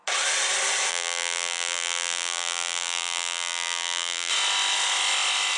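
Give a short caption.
Electric jigsaw cutting into a fibreglass boat hatch lid.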